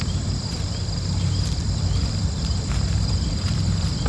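Steady, high-pitched chorus of insects, with a low rumble underneath.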